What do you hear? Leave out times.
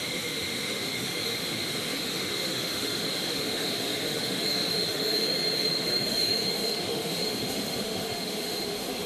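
F-16 Fighting Falcon jet engines whining at taxi power.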